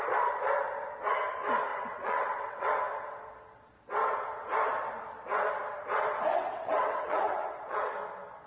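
A small dog barking over and over in play, about two barks a second, in two runs with a short pause about three and a half seconds in.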